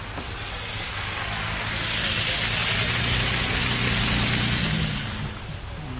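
Pickup truck engine idling with a low steady hum, while a hissing rush swells up about one and a half seconds in and fades away near the end; a brief high squeak sounds about half a second in.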